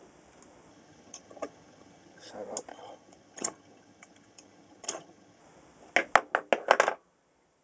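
Hands and a small metal tool working the wiring of an old radio chassis: scattered light clicks and rustles, then a quick run of about eight sharp clicks near the end, after which the sound drops out completely.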